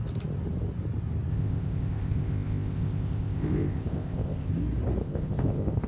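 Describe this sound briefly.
Cars driving out one after another on a wet road, their engines and exhausts giving a loud, continuous low rumble.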